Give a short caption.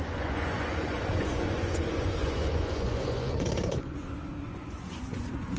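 Wind rumbling on the microphone.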